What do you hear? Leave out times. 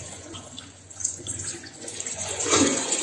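Strips of yu char kueh dough deep-frying in hot oil in a wok: a steady sizzle with fine crackling.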